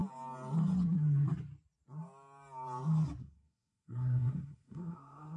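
Male lion roaring: two long, low roars followed by two shorter calls.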